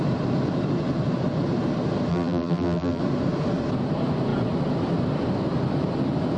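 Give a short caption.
Steady cabin noise inside a Cessna Citation Mustang business jet in cruise: the even rush of airflow and its twin Pratt & Whitney PW615F turbofans. The treble shifts slightly a few times as the recording cuts between clips.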